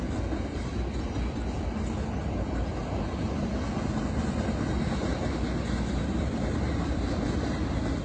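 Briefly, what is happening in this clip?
Loaded flatcars of a freight train rolling past close by, their steel wheels rumbling and clattering steadily on the rails.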